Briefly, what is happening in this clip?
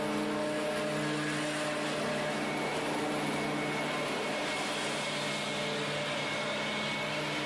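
New Holland FR9060 self-propelled forage harvester running steadily under load as it picks up and chops windrowed rye, its engine and chopping gear giving a constant, even hum of steady tones.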